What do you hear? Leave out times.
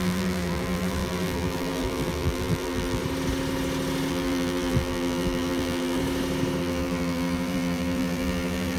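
2018 Ford F-150's 2.7-litre twin-turbo EcoBoost V6 cold-started at about 10 degrees.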